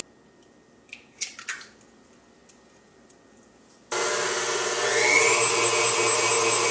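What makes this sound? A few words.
stand mixer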